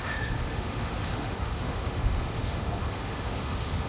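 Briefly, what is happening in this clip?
Outdoor ambience: a steady low rumble on the microphone.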